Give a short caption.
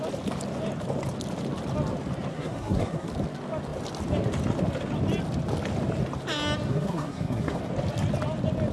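Wind on the microphone beside open water, with distant voices shouting.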